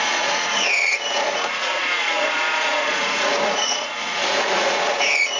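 Mini lathe cutting metal with its worn original timing belt screaming: a steady harsh, ringing machine noise with sharp squeals that dip in pitch about a second in, near four seconds and again after five seconds.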